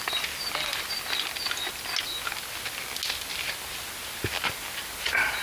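Scattered clicks and knocks, one sharp click louder than the rest about three seconds in and a couple of low thuds near five seconds, around a small wood fire just catching in a hobo stove. Behind them a small bird repeats a high two-note call.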